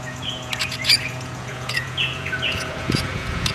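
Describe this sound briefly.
Metal spoon scooping rice in a metal mess tin.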